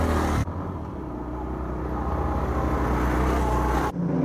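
Motorcycle engine running, broken by two abrupt edit cuts. Between the cuts the engine grows steadily louder for about three seconds.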